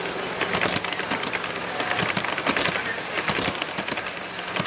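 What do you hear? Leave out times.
Large-scale live steam model train running past: steam hissing as the locomotive goes by.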